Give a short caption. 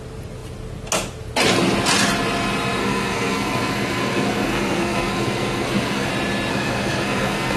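HP LaserJet M2727nf laser multifunction printer starting up.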